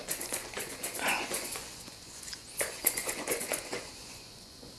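Heavy cream, sugar and salt being shaken hard by hand in a small plastic bottle, a faint irregular patter of sloshing and knocks, with a few sharper clicks about three seconds in.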